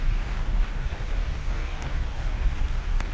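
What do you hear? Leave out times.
Steady rain falling on foliage and a wet road, with a few sharp, irregular ticks of drops striking the camera over a low rumble.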